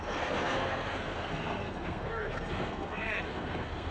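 Water splashing as a swimmer pushes off and swims with kicking strokes, loudest in the first second.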